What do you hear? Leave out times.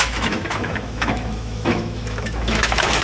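Excavator bucket crushing and breaking up a pile of wooden boards and framing: many sharp cracks, snaps and splintering wood, over the steady low hum of the excavator's engine, easing off briefly a few times.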